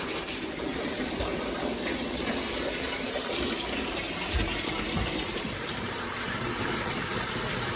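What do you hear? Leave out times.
Bathtub tap running, water gushing into a filling tub in a steady rush.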